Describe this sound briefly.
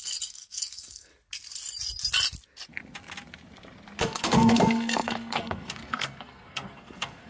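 A car tyre rolling over brittle white disposable plates, which crack and shatter into shards with a long run of sharp crackling and snapping. A few shorter bursts of cracking follow later.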